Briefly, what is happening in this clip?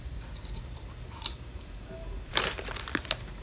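Dry hay rustling and crinkling in irregular runs of crackles.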